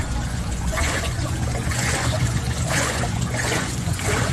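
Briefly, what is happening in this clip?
Water trickling and splashing at a small wooden waterwheel: a thin stream pours onto the wheel and water spills off its paddles into a shallow pool. It runs steadily.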